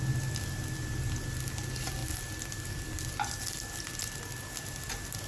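Maggi-and-potato patties sizzling as they shallow-fry in a little oil in a non-stick pan, with a spatula scraping and clicking against the pan as a patty is turned over. The clicks are sharpest about three and a half seconds in.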